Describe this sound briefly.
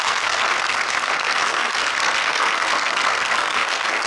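Audience and cast applauding: steady, dense clapping.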